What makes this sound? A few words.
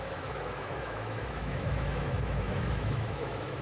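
motorboat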